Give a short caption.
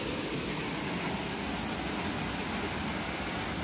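Dolgoch Falls waterfall.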